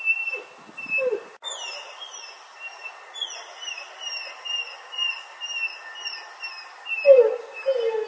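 English bulldog making short, falling whining grunts near the start and again near the end, over a run of high, repeated, whistle-like chirping notes.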